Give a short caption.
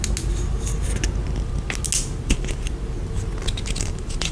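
Close-up ASMR mouth sounds.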